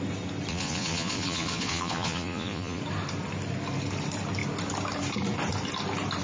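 Frothy blended litchi juice poured from a plastic blender jar through a mesh strainer into a bowl, splashing and trickling, most busily between about a half and two seconds in.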